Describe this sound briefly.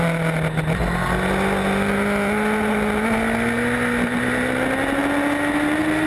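Racing motorcycle engine heard from on board at high speed, its revs climbing and falling smoothly as the rider rolls off and back on the throttle through corners.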